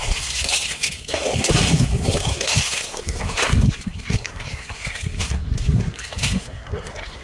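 Water splashing, sloshing and trickling as hands stir and scoop inside a bamboo-framed mesh net lying in shallow water, in irregular bursts of small splashes.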